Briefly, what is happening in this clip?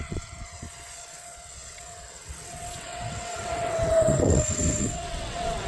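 Twin electric ducted fans on an RC foam flying wing, running with a steady high whine.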